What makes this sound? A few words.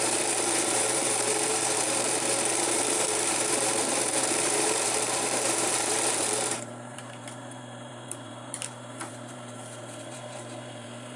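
sewing machine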